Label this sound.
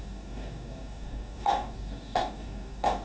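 box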